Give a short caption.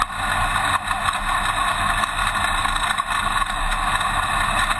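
Winged dirt-track modified race car's engine running loud and steady, heard from the cockpit, its pitch rising with throttle a couple of times, with short knocks and rattles from the chassis over the dirt.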